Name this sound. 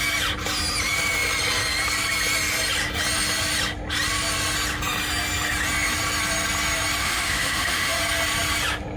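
RC excavator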